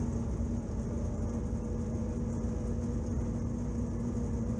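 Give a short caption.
Dirt super late model's V8 engine heard from inside the cockpit, running at steady revs with an even drone.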